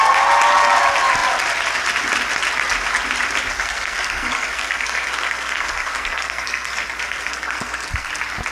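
Audience applauding, the clapping strongest at first and slowly dying away.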